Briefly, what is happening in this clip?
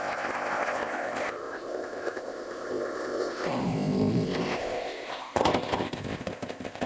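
Skateboard wheels rolling on concrete ramps and bowl walls, with a few sharp clacks of the board popping or landing. The sound breaks off and changes abruptly several times.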